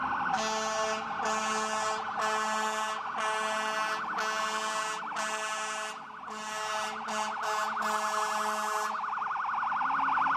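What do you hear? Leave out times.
Fire engine responding with its warning devices.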